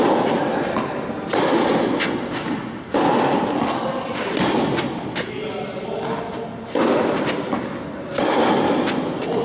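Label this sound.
tennis ball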